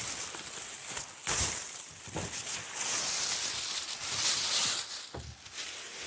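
Clear plastic bag rustling and crinkling as it is pulled up off a 3D printer, with a sharp knock about one and a half seconds in and a few softer knocks later.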